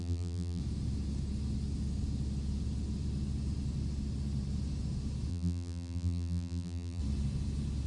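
Cessna 172's piston engine and propeller droning steadily, heard inside the cabin.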